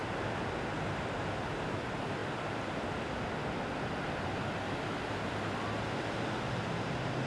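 Ocean surf washing steadily on a beach. A faint low engine hum comes in over the last few seconds, rising slightly in pitch.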